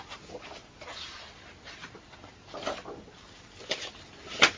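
Pages of a photobook turned by hand: paper rustling and flipping, with a sharp slap of a page or cover near the end.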